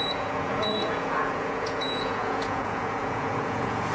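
Induction cooktop control panel beeping as its power setting is pressed up: three short, high beeps within the first two seconds, over steady background noise.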